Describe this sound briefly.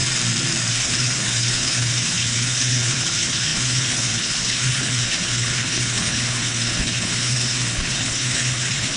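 Replica of William Skinner's 1939 gravity-powered engine running: a steady whirring hiss with a low hum from its flywheel, toothed belts and pulleys turning, with a few faint clicks.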